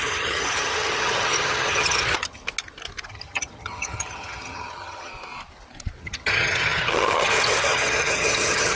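Milling machine spindle running a drill bit through a metal block. It stops about two and a half seconds in, followed by clicks and knocks as the bit is changed in the drill chuck. It starts again about six and a half seconds in and drills on, louder for a moment as the bit bites.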